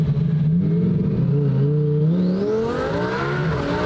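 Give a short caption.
Twin-turbo Lamborghini Huracán STO's V10 engine pulling under hard acceleration.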